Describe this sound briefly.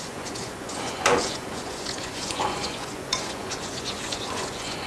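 A spoon stirring a thin soy-and-brown-sugar sauce in a ceramic bowl: soft scraping with scattered light clinks against the bowl.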